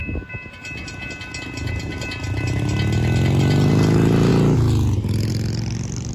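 A motorcycle accelerating past, its engine pitch climbing and growing louder, then dropping suddenly as it goes by about four and a half seconds in.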